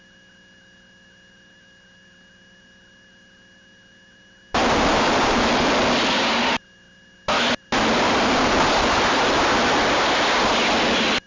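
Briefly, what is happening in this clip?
Aircraft intercom and radio audio feed with a steady faint electrical hum.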